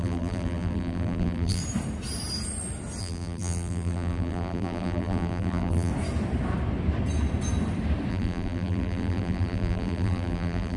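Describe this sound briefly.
Freight train of flat wagons passing at speed with a steady rolling rumble of wheels on rail.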